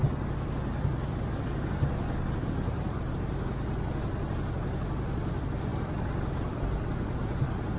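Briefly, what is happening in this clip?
Motorcycle engine idling in stop-and-go traffic, with the low steady rumble of other vehicles' engines around it.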